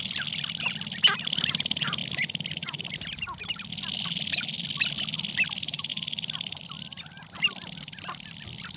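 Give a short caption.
Male sharp-tailed grouse displaying on a lek: many short clucking and cackling calls over a steady rattle from the dancing birds' stamping feet and shaking tail feathers.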